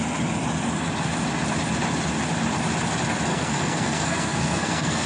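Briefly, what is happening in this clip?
Rice combine harvester (Jaffer GS2-F) running steadily as it cuts ripe rice, its engine and threshing machinery growing gradually louder as it draws near.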